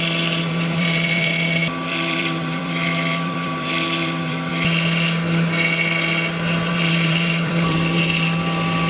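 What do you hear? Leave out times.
Makera Carvera desktop CNC mill's spindle running a single-flute spiral bit through epoxy board on a roughing pass: a steady hum under a cutting noise that swells and fades as the bit moves through the material.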